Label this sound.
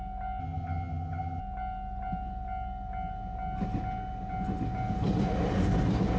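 level crossing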